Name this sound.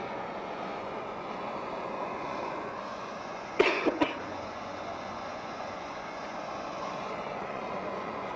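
blowtorch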